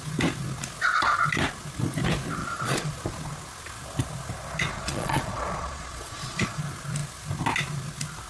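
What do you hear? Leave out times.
Scattered faint clicks and crackles.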